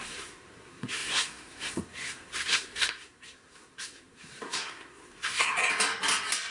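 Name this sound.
saxophone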